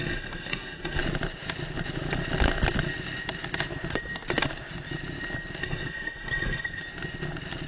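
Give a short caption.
Mountain bike riding fast down a loose dirt road: knobby tyres crunching on gravel, with the bike rattling continuously over the bumps.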